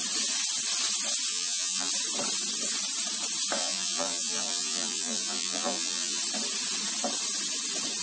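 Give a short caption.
Chopped onions sizzling steadily in hot cooking oil in a frying pan as they sauté, with a few light taps of a wooden spatula stirring them.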